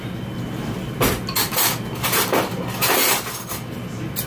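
Chopsticks knocking in a bowl and a person slurping ramen noodles from it: a string of short, noisy sounds, with a knock about a second in and the longest slurp about three seconds in.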